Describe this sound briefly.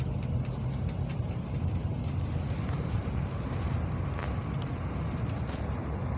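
Steady engine hum and road noise heard from inside a moving vehicle's cabin.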